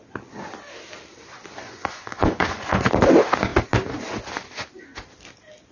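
A cat scuffling on a duvet as it bats and bites at a thin wooden stick: soft rustling, then a run of sharp clicks and scuffs about two and a half to four seconds in, the first the loudest.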